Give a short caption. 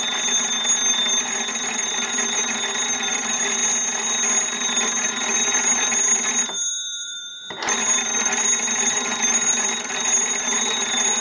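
The original twin gong bells of a Western Electric 317 wooden wall crank telephone ringing as its hand-cranked magneto is turned.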